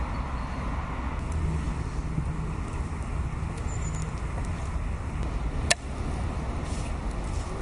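Steady low outdoor rumble, with a sharp click just after the start and another about six seconds in.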